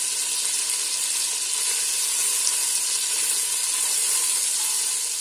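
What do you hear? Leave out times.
Oil sizzling steadily in a steel pot as green chillies, mint, coriander, onion and ginger-garlic paste fry, stirred with a silicone spatula.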